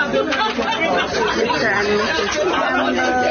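A group of people talking over one another in lively conversation.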